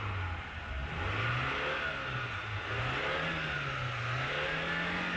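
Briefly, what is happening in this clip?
Lada Zhiguli's engine revving up and down again and again as the driven rear wheel spins in deep snow, over a steady hiss of tyre churning snow.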